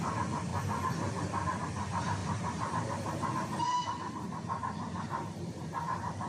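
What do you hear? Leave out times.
OO gauge model of an SE&CR D class steam locomotive running with its coaches on model railway track.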